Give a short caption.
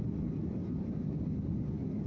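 Steady, low cabin noise of an airliner climbing out after takeoff: its jet engines and the rush of air over the fuselage, heard from a passenger seat.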